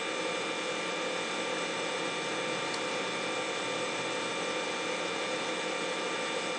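Steady hiss and electrical hum with several fixed tones held unchanged throughout, the noise of the recording itself rather than of the shop. One faint tick about two and a half seconds in.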